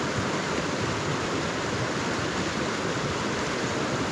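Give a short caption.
Fast-flowing mountain river rushing, a loud, steady wash of moving water with no breaks.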